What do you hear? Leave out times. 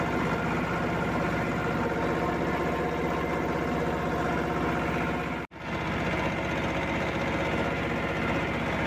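Mahindra 24 hp mini tractor's diesel engine running steadily as the tractor drives, heard close up from the driver's seat.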